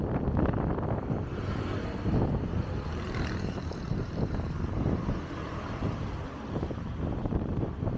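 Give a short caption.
Road traffic passing on a city road.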